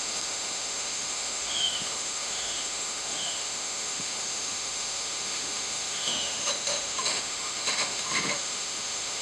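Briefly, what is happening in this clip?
Steady high-pitched trilling of insects such as crickets, with short high chirps in twos and threes now and then.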